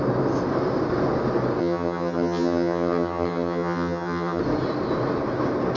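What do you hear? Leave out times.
Inside a bus driving at speed on a highway: a steady drone of engine and road noise with a low hum underneath.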